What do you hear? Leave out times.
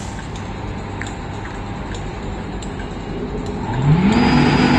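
Class 91 electric locomotive powering up.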